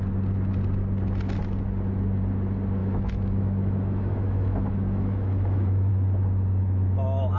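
Car driving at highway speed, heard from inside the cabin: a steady engine drone with a low, even hum under road and tyre noise.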